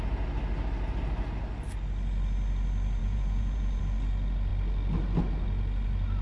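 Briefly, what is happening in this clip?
Kenworth W900 semi truck's diesel engine running at low speed.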